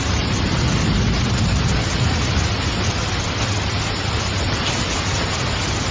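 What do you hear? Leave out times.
Steady even hiss.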